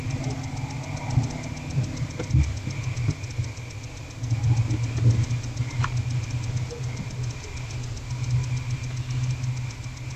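Steady low hum with a few faint, scattered clicks and scrapes: a barn owl shifting and tearing at a rodent on the floor of a wooden nest box.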